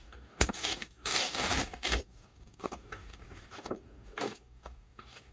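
Brown kraft craft paper being torn by hand: a sharp snap under half a second in, then a rough rip lasting most of a second, followed by quieter rustling as the paper is handled.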